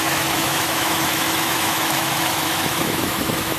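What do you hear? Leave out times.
2010 Ford Mustang's 4.0-litre SOHC V6 idling steadily, heard close up over the open engine bay.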